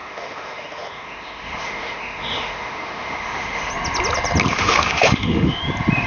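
A hooked fish, which the angler takes for a small muskellunge, swirls and splashes at the surface beside a kayak: a sharp knock about four and a half seconds in, then a second or so of splashing. Birds chirp faintly before it.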